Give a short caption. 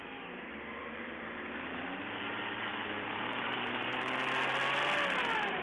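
Armoured military vehicle ('tin can') driving by, its engine note repeatedly climbing and dropping as it revs and shifts.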